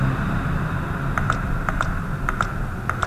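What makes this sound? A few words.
computer clicks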